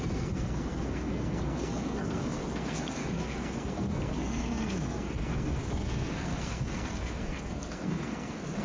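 Steady wind buffeting the microphone over water sloshing against the hull of a small fishing boat, with a few faint ticks.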